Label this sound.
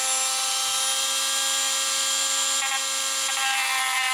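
rotary tool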